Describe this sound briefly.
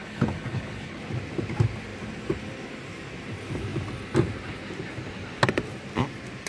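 A string of short knocks and clicks from a gloved hand handling parts in the recess under the dashboard.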